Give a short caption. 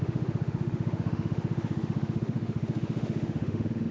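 Small motorized fishing boat's engine running steadily, with a fast, even beat.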